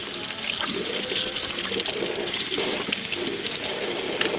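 Kitchen tap running steadily, its stream splashing over bok choy leaves rinsed by hand.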